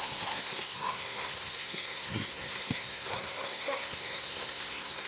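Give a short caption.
Plaza fountain jets gushing and splashing steadily onto a paved basin.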